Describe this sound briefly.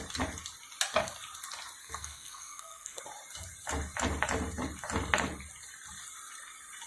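Battered cauliflower deep-frying in a pan of hot oil with a steady sizzle. Repeated clicks and knocks come from a wire spider skimmer and a wooden spoon as the fried pieces are lifted out.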